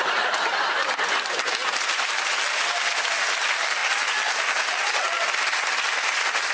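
Studio audience applauding, a dense, even clatter of many hands that holds steady throughout.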